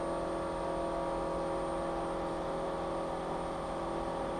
Museum of Contemporary Art, Zagreb, Croatia - acousmatic noise